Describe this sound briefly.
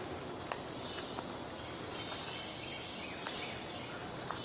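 Steady high-pitched drone of a summer insect chorus.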